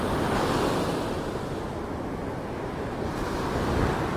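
Rough ocean surf breaking, a steady rushing wash, with wind buffeting the microphone.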